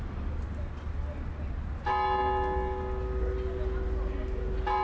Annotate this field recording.
This is the sound of the Town Hall Clock striking six. I was walking home after a day of recording in Oxford, and I noticed that there was a little time to set up microphones ahead of the hour striking. I attached two omni-directional microphones to a bicycle frame with velcro, and settled in to listen to my town. This area is pedestrianised, but there is a fairly large bus route passing through to the side of it... so you can hear the buses and taxis, but lots of lovely bikes as well, and people walking, and the festive feeling and laughter at the end of the working day in the town, in summer.